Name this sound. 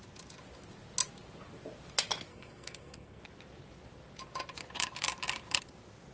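sandpaper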